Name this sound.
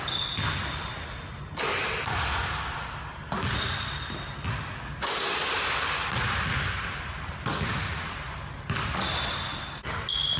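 basketball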